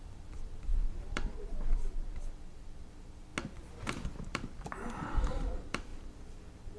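Scattered clicks and taps from working a computer, a few seconds apart, with a louder click near the end.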